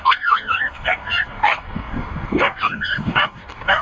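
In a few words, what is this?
dog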